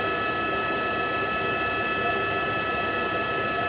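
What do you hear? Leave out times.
Steady drone of an aircraft's engine heard from on board, with several high steady whining tones over an even rushing noise that does not change.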